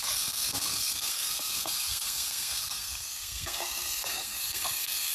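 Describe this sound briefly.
Food sizzling as it fries in a pan, a steady hiss broken by irregular sharp clicks and taps from stirring.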